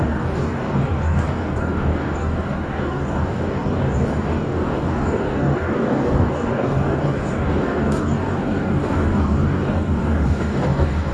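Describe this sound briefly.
Tram running on its rails, heard from inside the passenger car: a steady low rumble of wheels on track, with a faint whine that slowly rises and falls and a few sharp clicks.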